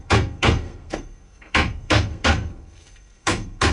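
Hammer driving small nails into wooden cladding boards: about nine sharp strikes in quick groups of two or three.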